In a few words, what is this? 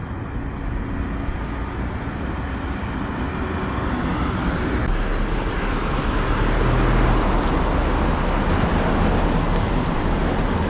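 traffic noise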